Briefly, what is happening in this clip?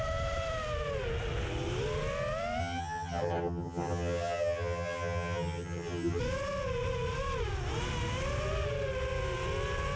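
FPV quadcopter's electric motors and propellers whining, the pitch rising and falling with the throttle.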